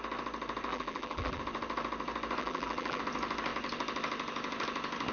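Stuart Turner model steam engine running at speed, belt-driving a plastic beam-engine water pump: a rapid, even mechanical clatter over a steady hiss.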